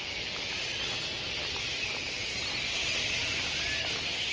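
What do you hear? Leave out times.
A colony of flying foxes (large fruit bats) calling together.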